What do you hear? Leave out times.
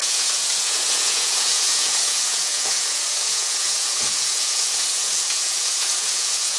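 Lamb chops sizzling steadily in hot oil in a nonstick frying pan over medium heat. There are a couple of faint clicks as metal tongs turn the chops over.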